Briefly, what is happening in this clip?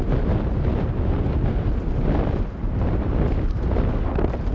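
Wind buffeting the microphone of a helmet-mounted GoPro as a mountain bike descends a loose dirt trail, with tyres crunching over the dirt and the bike rattling over bumps. The low rumble is steady.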